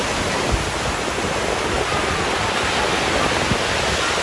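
Ocean surf washing up the beach, a steady rushing noise, with two brief low thumps: one about a second in, one near the end.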